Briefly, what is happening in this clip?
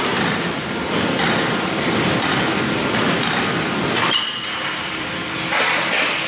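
Heavy forging hammer striking hot steel: irregular sharp blows that ring on.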